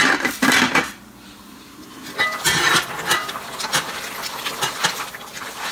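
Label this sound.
pot lid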